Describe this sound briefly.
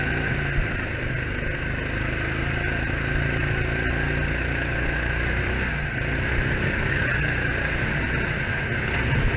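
Go-kart engine running while the kart laps the track, heard from a camera mounted on the kart; the engine note rises and falls through the corners.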